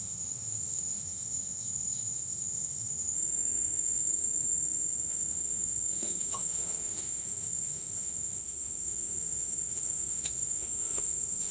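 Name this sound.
insects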